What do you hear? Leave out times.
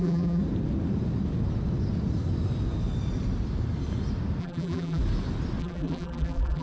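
Wind buffeting the microphone in a steady low rumble, with traffic noise underneath.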